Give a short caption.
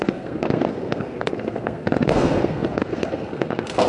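Crackling fire: a continuous mass of irregular pops and crackles over a steady low rush.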